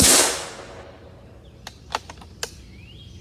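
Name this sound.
air rifle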